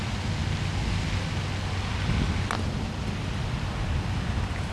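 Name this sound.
golf putt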